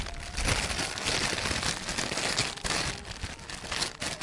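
Clear plastic bag crinkling and rustling, handled without pause as kerupuk crackers are pulled out of it: a dense run of small crackles.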